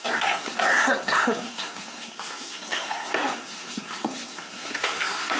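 Long metal ladle stirring and scraping chicken pieces in a big steel cooking pot, a series of short scrapes over frying sizzle. A brief loud vocal sound, like a cough or cry, comes near the start.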